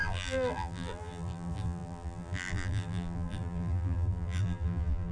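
A child's voice sobbing, breaking off about half a second in with a gasping breath, then a few short sniffles and breaths over a low steady rumble.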